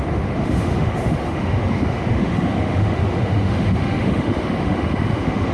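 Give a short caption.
Steady, uneven low rumble of outdoor noise.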